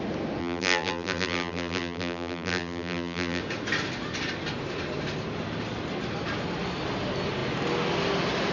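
Elevated subway train clattering on its tracks: a quick run of sharp metallic clacks from about a half to four seconds in, over a steady hum of street traffic.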